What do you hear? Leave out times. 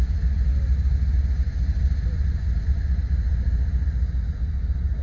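Union Pacific train passing with a steady low rumble. Four short hisses come through.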